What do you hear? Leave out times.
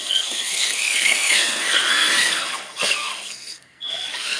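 Traxxas Summit RC truck's electric motor and drivetrain whining in spurts as it crawls over rocks, the pitch rising and falling with the throttle.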